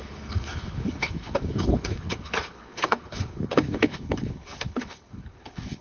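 Hand brush scrubbing and knocking around a car's boot and spare-wheel well, a run of irregular scrapes and sharp taps, over a low rumble of wind on the microphone.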